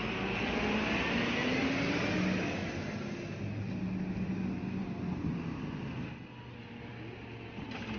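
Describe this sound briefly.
2022 Iveco Stralis side-loading garbage truck with a Jay solo body drives up and works at the kerb: its diesel engine grows louder as it nears, with a high whine from the running hydraulics.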